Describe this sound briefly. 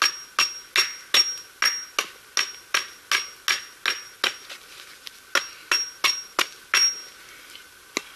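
Hatchet driving wooden stakes into the ground.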